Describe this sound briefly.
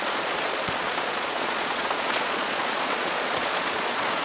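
Heavy rain falling on pond water and leaves, a dense, even hiss.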